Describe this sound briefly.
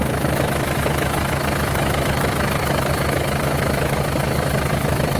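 Helicopter engine and rotor noise heard on board: a loud, steady drone.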